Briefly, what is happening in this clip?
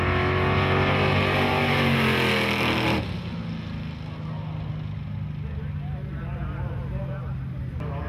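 Two drag-racing passes by small-tire street cars at full throttle.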